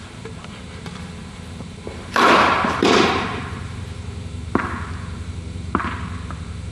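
A tennis ball being struck by rackets and bouncing on the court during a rally, each impact a sharp pop that echoes in the indoor hall. Two loud pops come about two and a half seconds in, then two fainter ones further on.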